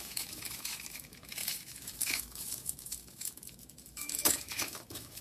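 Plastic bag crinkling and rustling as jewelry is handled, with light clinks of metal pieces against each other and a sharper click about four and a half seconds in.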